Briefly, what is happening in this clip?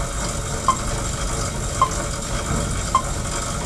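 Monark cycle ergometer pedalled at an easy recovery pace: a steady whirring hiss from the flywheel running under its friction belt.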